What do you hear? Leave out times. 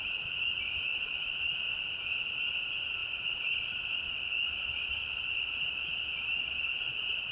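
A chorus of many frogs calling at once, a dense, unbroken, high-pitched mass of calls, with a fainter, lower layer of calls beneath it.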